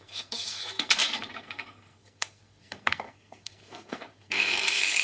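Light clinks and knocks of a steel square and rule being handled on the bench. About four and a half seconds in, a small angle grinder is switched on and its motor whine rises as it spins up to speed.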